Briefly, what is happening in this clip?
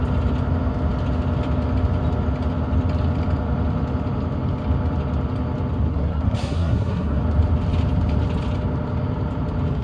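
Leyland Atlantean double-deck bus heard from inside the passenger saloon on the move.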